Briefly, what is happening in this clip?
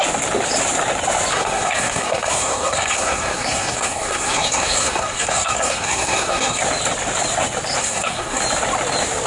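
Many caged laying hens clucking and murmuring together in a steady chatter.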